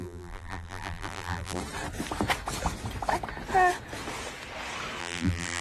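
A baby gives one short coo about three and a half seconds in, the loudest sound here, among faint scattered crinkles, taps and rustles from the plastic bubble balloon and its ribbon being handled.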